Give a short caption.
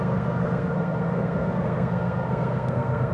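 Diesel freight locomotives running steadily, heard from far off: an even low engine drone with a few steady higher tones.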